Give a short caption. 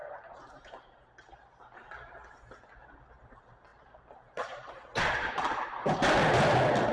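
Ice hockey practice.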